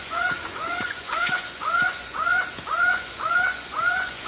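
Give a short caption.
A steady, rhythmic animal call.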